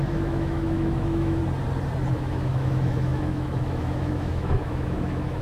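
Boat's outboard motor running at low speed, a steady hum heard from inside the pilothouse cabin, with a short thump right at the start.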